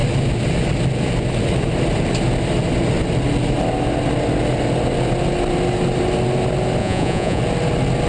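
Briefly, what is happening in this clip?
C5 Corvette Z06's LS6 V8, loud throughout from inside the race car's cabin at race pace, its pitch climbing and falling as it runs through the gears.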